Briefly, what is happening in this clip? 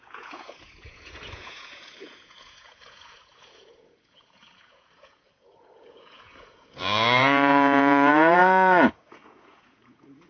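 Water buffalo mooing.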